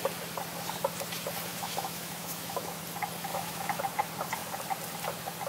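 A pigeon pecking at grain on sandy ground: faint, irregular quick taps and clicks, several a second, over a steady low hum.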